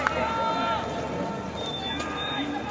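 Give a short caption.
Several voices calling out across a baseball ground.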